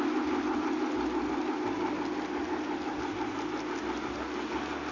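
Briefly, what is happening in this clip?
O-scale three-rail toy train running on outdoor track.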